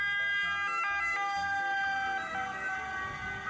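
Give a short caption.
Italian Red Cross ambulance's two-tone siren sounding as it drives past, its tones alternating between two pitches. The pitch slowly drops as the ambulance goes by.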